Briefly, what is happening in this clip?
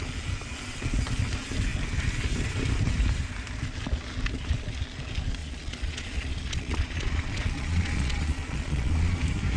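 Santa Cruz Tallboy mountain bike riding fast down a dirt and rock trail: tyres rumbling over the ground, wind buffeting the microphone, and scattered sharp clicks and rattles from the bike over bumps.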